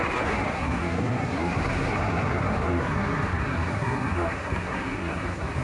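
Steady hum of road traffic from the street below.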